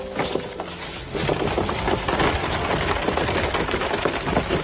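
Water pattering and splashing in a dense run of small drips, picking up about a second in, as from water streaming off a fish or crab trap being hauled out.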